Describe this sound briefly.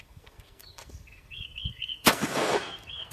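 Small birds chirping.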